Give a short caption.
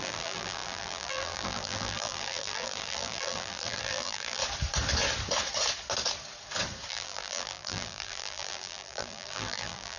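Steel spatula scraping and clanking against a steel wok, stirring garlic, shallots and dried chilies frying in oil, with a low sizzle.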